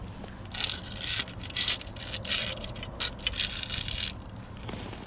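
Scraping and rustling from about half a second in until nearly four and a half seconds in, over a steady low rumble.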